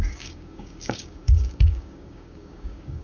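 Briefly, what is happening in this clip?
A silicone spoon stirring and mashing rice with kimchi in a glass bowl: wet squishing and soft clicks of the spoon against the glass.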